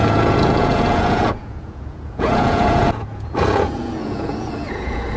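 Electric drill boring down through the car's sheet-metal floor pan for a seat-bracket through-bolt, its motor whining steadily as the bit breaks through. It stops about one and a half seconds in, then gives two short bursts before running more quietly.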